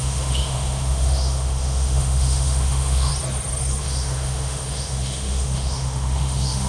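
Outdoor ambience: short, high, rising chirps recurring about once a second over a steady low hum.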